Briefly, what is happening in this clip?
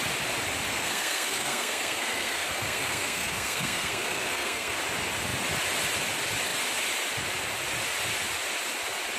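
Heavy tropical rain pouring down, a loud, steady, dense hiss with no let-up.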